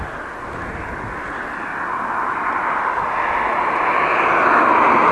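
A car approaching and passing close by, its tyre and engine noise growing steadily louder and loudest near the end.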